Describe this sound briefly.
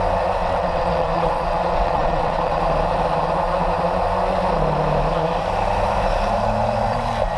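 A radio-controlled model airplane's motor and propeller running steadily, heard from a camera mounted on the plane in flight.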